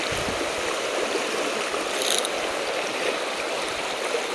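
River current running steadily over a shallow, rippling riffle, with a brief faint scratchy hiss a little over two seconds in.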